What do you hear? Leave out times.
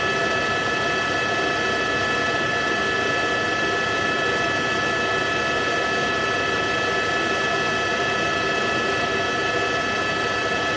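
Steady aircraft engine drone with several high, steady whining tones, heard from on board the aircraft.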